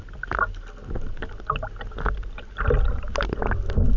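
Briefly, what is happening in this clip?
Sea water sloshing and gurgling around an action camera mounted on a speargun at the water's surface. Many irregular sharp clicks and knocks come through as the gun and its shooting line are handled.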